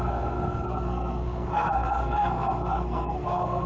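A man's long breathy exhale trailing off, then a few short gasping breaths as he catches his breath.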